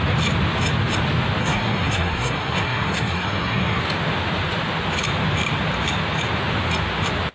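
Small kitchen knife scraping and clicking against jengkol (dogfruit) beans as their thin inner skin is peeled off: faint ticks about two or three a second over a steady hiss. The sound drops out briefly near the end.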